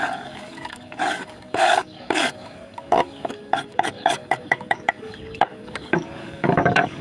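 A kitchen knife scraping across a wooden cutting board in short strokes, sweeping chopped walnuts into a copper cezve. In the middle there is a quick run of light clicks and taps.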